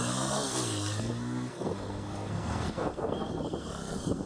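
Motorcycle engine revving: its pitch rises and falls in the first second, holds steady, then drops away about three seconds in.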